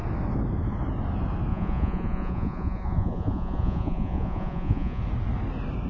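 Steady road and wind noise from a vehicle travelling on the highway, a dense continuous rush.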